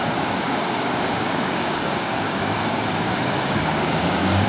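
Strong surf breaking and washing up the beach, a steady rush of water noise. It cuts off suddenly near the end.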